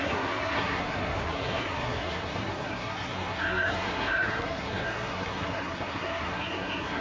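Steady rumble of vehicles or heavy machinery. From about three and a half seconds in, a vehicle's reversing alarm beeps at one high pitch, roughly every two-thirds of a second, growing fainter.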